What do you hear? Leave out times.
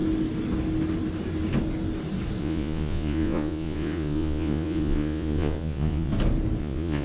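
Footsteps and wheeled carry-on suitcases rumbling and clicking over the floor of an airport jet bridge, with scattered sharp clicks. A steady low hum runs underneath.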